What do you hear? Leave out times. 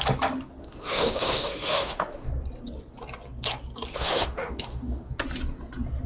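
Close-miked eating of cheese oven spaghetti: wet chewing and noodle slurps.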